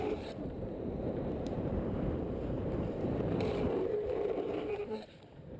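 Wind noise on the microphone and longboard wheels rolling fast on asphalt during a downhill run. It stays loud until nearly five and a half seconds in, then drops off sharply as the board slows.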